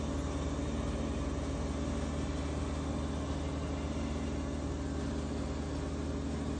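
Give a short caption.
Kubota BX2380 sub-compact tractor's three-cylinder diesel engine running steadily while it drives a front-mounted Kubota BX2816 snowblower that throws snow out of its chute.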